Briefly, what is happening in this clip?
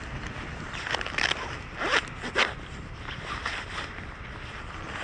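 Wind buffeting the microphone in a snowstorm: a steady low rumble of noise.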